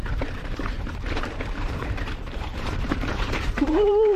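Mountain bike riding over rough, muddy trail: wind buffeting the microphone and a steady rumble of tyres, with frame and chain rattling over bumps. Near the end a rider lets out a drawn-out shout that rises and falls in pitch.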